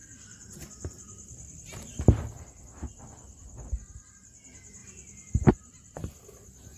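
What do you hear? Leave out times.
A steady high cricket-like trill in the background, with scattered soft, short chirps from caged Gouldian finches. Several sharp knocks cut through.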